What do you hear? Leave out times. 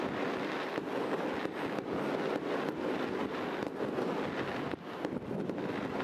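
Fireworks display: aerial shells and crackling effects bursting in a dense, unbroken stream of pops and bangs.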